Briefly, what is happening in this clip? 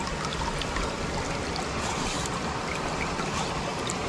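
Shallow mountain stream running steadily, a continuous even rush of water with scattered faint ticks of small splashes.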